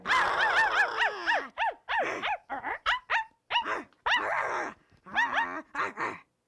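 Two women imitating dog barks with their voices, 'wal wal', in a rapid run of short yelping barks traded back and forth.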